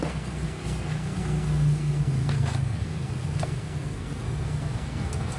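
Low, steady engine rumble of motor traffic, its pitch shifting as vehicles pass, with a few faint clicks over it.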